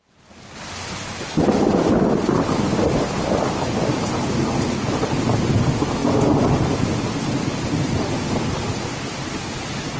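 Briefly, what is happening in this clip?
Thunderstorm from a supercell: rolling thunder over a steady hiss of rain.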